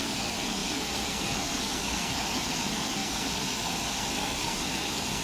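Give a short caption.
Steady rushing of a small cascade of river water spilling over a low sandbag weir, unchanging throughout.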